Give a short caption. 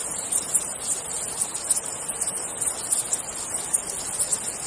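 Dense insect chorus: a steady, very high-pitched chirring that never breaks.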